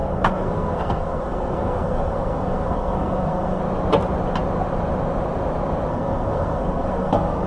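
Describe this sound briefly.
Scattered sharp plastic clicks of wiring-harness connectors and clips being unclipped from a car door's regulator panel.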